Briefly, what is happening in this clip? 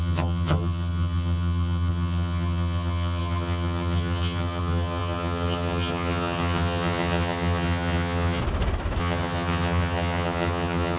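Farm tractor engine running steadily while pulling an orchard sprayer.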